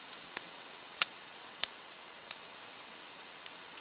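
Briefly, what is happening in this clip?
Small smoky wood fire crackling.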